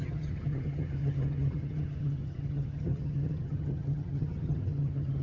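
Steady low rumble of a car driving, heard from inside the cabin on a wet road.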